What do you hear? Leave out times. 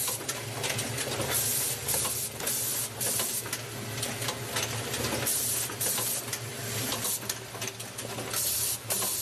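Automatic toggle-switch assembly machine running: a steady low hum from its vibratory bowl feeders.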